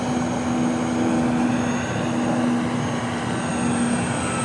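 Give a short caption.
Radio-controlled P-51 model airplane flying at a distance, its motor and propeller making a faint whine that wavers in pitch.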